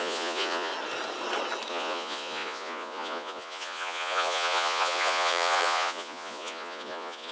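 Mountain bike tyres rolling over a dirt and gravel trail: a steady hiss with small scattered crunches and clicks, dropping a little quieter about five and a half seconds in.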